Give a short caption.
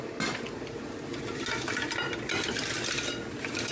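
Air fryer basket knocking and French fries rattling as they are tipped out onto a plate.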